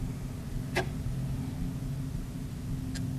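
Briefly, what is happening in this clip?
A filler knife smoothing sticky filler over a steel door.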